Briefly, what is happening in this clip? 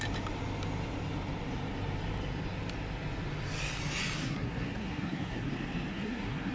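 Steady road and engine noise from inside a slowly moving car, a low rumble with tyre hiss.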